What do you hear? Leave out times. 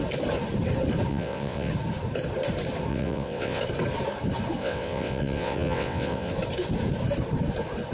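A small outrigger fishing boat at sea: its engine running steadily under a rush of wind and water, with a few sharp knocks or splashes.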